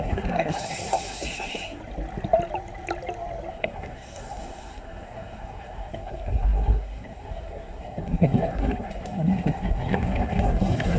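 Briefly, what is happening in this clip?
Scuba diver breathing through a regulator underwater. Each breath is a short sharp hiss on the inhale.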